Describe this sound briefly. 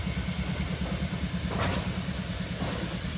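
Two short blasts of a Nathan K5LA five-chime horn on a CSX CW40-9 diesel locomotive.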